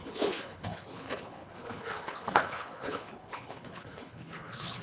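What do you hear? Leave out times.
Hands mixing watery soaked rice (panta bhat) on steel plates: wet squelching and splashing, with scattered clinks and scrapes of fingers and a spoon on the metal, and chewing.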